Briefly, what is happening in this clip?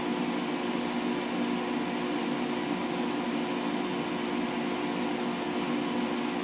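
Hobby spray booth's extraction fan running steadily: an even motor hum with a steady rush of air.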